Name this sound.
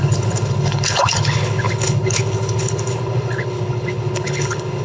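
rooster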